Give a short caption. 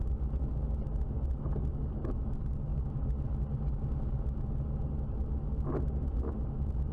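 Jeep Wrangler TJ driving, heard from inside the cabin: a loud, steady low rumble of engine and road noise.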